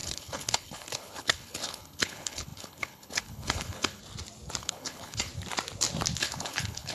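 Footsteps of people walking on a dirt road: an irregular run of short, sharp clicks and scuffs from sandals striking the ground.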